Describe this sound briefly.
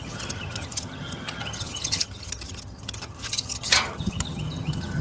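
Sticks and kindling being handled and laid in a metal fire pit: scattered light clicks and knocks.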